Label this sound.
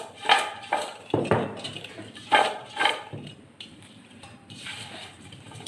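steel bowl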